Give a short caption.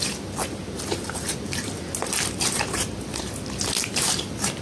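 Hands squeezing and kneading sticky clear slime mixed with small beads and sprinkles, giving irregular sharp pops, clicks and crackles.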